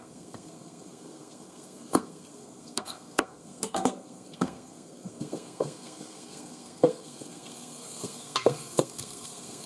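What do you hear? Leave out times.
Chef's knife chopping spinach on a plastic cutting board.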